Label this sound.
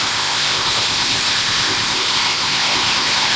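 pressure washer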